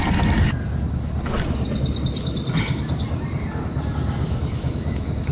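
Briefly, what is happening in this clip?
Outdoor river ambience: a steady low wash of background noise.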